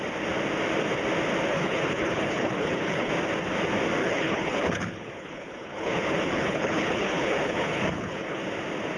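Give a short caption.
Steady rushing noise with a low hum on the flight deck of a Boeing 767 taxiing, from its idling engines and air conditioning.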